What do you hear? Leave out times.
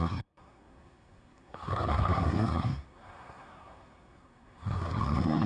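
A man snoring loudly.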